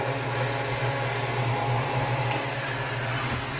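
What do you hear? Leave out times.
Steady mechanical hum, like a small motor or fan running, with a strong low drone.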